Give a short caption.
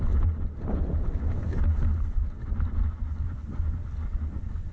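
Wind buffeting the microphone of a camera riding a mountain bike downhill on a rough dirt trail, a constant low rumble, with tyre noise and short rattling knocks as the bike goes over bumps.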